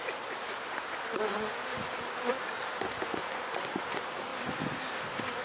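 Honey bee swarm buzzing as the bees settle around a hanging bucket that holds their queen, with single bees humming past now and then.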